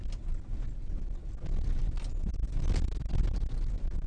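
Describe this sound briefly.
Off-road 4x4 driving over a rough desert dirt track.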